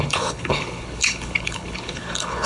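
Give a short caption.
Close-miked chewing and wet mouth sounds of a person eating baked chicken, with many sharp smacks and clicks at irregular intervals.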